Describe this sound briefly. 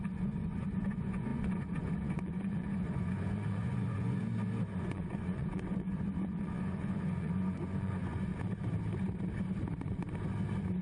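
Dirt-track autocross car's engine running hard at high revs, loud and continuous, heard from inside the caged cabin.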